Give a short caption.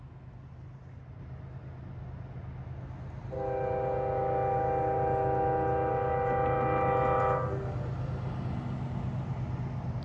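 Approaching CSX freight train led by GE ES44AH and ET44AH diesel locomotives: a low engine rumble that grows steadily louder.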